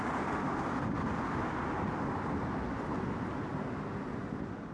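Road traffic noise of cars driving by, a steady rushing hum that fades out gradually over the last couple of seconds.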